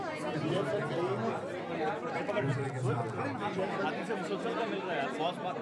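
Many men talking at once in a crowded group, overlapping chatter with no single clear voice.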